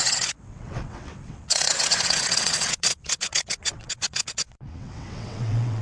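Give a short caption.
Scraping and rapid metallic clicking from hand-tool work on a truck's front wheel hub, in short edited clips.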